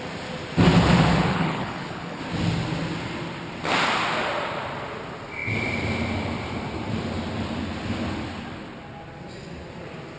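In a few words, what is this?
ice skates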